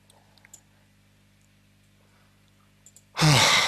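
A man's loud sigh about three and a half seconds in: a breathy exhale whose pitch falls. It follows a pause with only a faint low hum.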